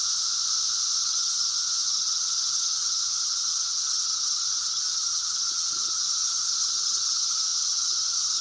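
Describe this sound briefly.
Dense chorus of 17-year Brood X periodical cicadas (Magicicada): a steady, unbroken high-pitched drone with a lower droning pitch beneath it, holding level throughout.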